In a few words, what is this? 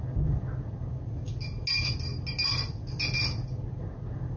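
mug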